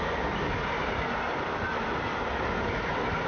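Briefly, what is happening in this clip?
Intermodal container freight train passing close by, its wagon wheels clattering steadily and loudly along the rails.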